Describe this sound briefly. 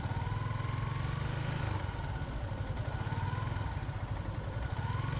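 Small motor scooter engine idling steadily, a low even pulse with no revving.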